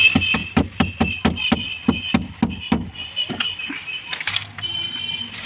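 Hammer striking a steel chisel into brick masonry, chasing a groove in a wall for a pipe: about a dozen quick blows, roughly four a second, stopping about two and a half seconds in. A short scrape follows near the end.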